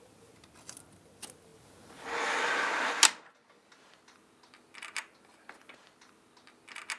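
Handling noises while a bolt is fitted to a metal security gate. A rasping scrape lasts about a second and ends in a sharp click, then come a few small metallic clicks in pairs.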